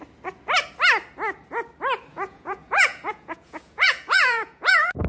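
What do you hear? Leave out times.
Very young puppy howling: a short wavering howl.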